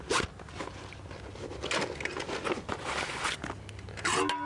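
Rustling of a canvas pouch as a frying pan is unpacked and handled, with a sharp knock about half a second in and a short metallic clink that rings briefly near the end.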